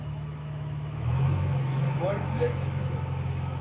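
A steady low engine drone, like a motor idling nearby. It grows louder and shifts slightly in pitch about a second in.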